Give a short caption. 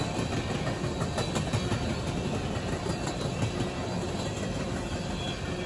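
Empty coal hopper cars of a freight train rolling past, a steady rumble of wheels on rail with clickety-clack over the rail joints.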